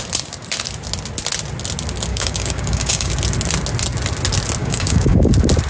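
Fire crackling in the firebox of a homemade smoke oven: irregular sharp pops over a low rumble, with a louder muffled thump near the end.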